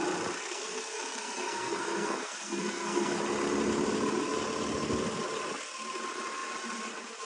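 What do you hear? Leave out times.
Go-kart motor running as the kart laps the track. Its note eases off and picks up again several times, and a thin whine slowly rises in pitch.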